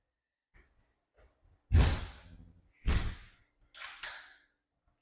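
Two loud thuds about a second apart, each trailing off in a short rumble, followed by two lighter knocks near the end.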